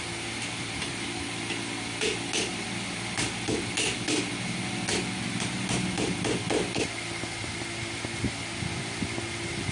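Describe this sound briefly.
Metal starter-motor parts and hand tools clinking and knocking against each other and the concrete floor as a tractor starter is worked on by hand. The knocks come irregularly.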